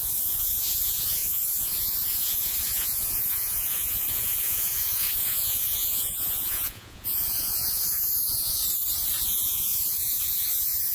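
Aerosol can of spray adhesive hissing as glue is sprayed onto a headliner board, in long continuous passes with one short break a little past halfway.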